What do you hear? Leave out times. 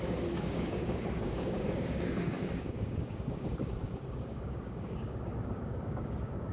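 Diesel-hauled engineering train running along the track, a steady rumble of locomotive and wagons.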